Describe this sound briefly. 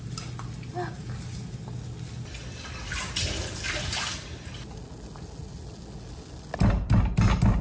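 A low steady hum with a few light utensil clicks.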